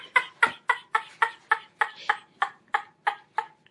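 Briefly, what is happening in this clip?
A woman laughing hard: a loud high shriek of laughter.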